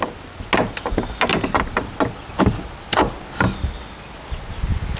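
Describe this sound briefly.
Wooden chicken-coop door and its hardware being handled: a quick run of sharp knocks and clicks.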